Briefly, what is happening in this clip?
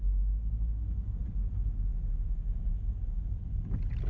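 Steady low rumble of a car's engine and tyres heard from inside the cabin.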